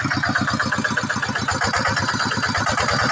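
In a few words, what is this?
tractor engine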